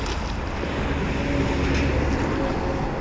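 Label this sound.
engine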